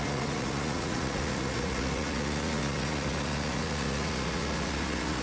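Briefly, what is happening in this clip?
Bandolero race car engine running at sustained high revs on track. The note holds steady, with small rises and dips in pitch.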